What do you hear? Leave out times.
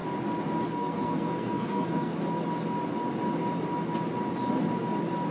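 Resistor-controlled electric commuter train running between stations. A steady rolling rumble carries a thin steady hum.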